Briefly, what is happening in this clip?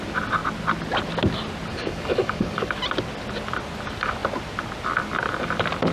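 Scattered clicks, taps and knocks of unhooking a freshly caught bonito with pliers in a plastic fishing kayak.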